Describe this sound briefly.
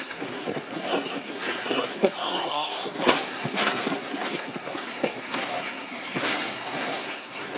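Open-air electric trolley car rolling along the track.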